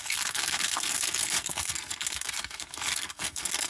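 A Doritos Dinamita chip bag crinkling as a hand rummages in it: a dense, loud run of crackles that dies away near the end.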